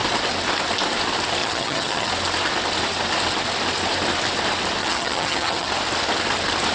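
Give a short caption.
Steady rain falling, an even hiss of rain without breaks.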